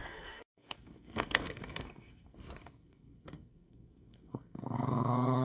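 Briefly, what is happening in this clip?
A small Chihuahua-type dog growling: two long, steady, low warning growls.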